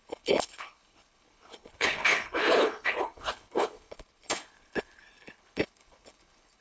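Metallic clinks and clatter on a steel welding bench while TIG welding: a few light clicks, then a dense run of clinks in the middle and one sharp click about four and a half seconds in.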